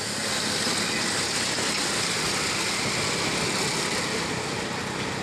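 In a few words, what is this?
vehicle horn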